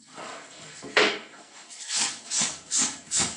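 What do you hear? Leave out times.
A heavy wet blanket being hand-scrubbed and worked in a plastic washtub.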